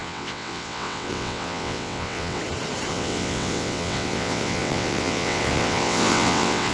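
Small waves washing onto a sandy beach, with wind on the microphone; the wash swells louder late on.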